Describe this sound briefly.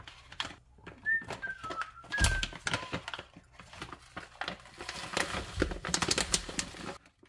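Kitchen handling noise: a dense run of knocks and clatter.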